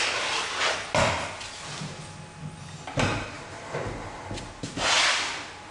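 Handling sounds: a sheet of 3/4 inch Baltic birch plywood sliding and shifting across a table saw top, in a few short swishes, with one sharp knock about a second in.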